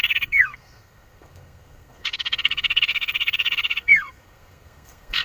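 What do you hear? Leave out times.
Common iora singing.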